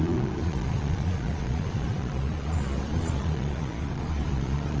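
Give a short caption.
Riding a Suzuki scooter in city traffic.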